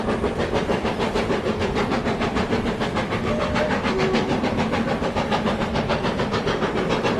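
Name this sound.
steam locomotive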